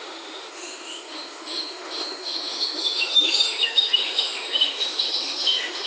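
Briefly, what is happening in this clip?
Aztec thrush calling: two long bouts of rapid, high chattering notes.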